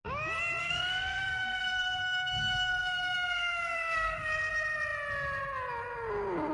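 A cat's loud, long yowl: one held note that swoops up at the start, sags slowly, then drops in pitch and cuts off suddenly near the end.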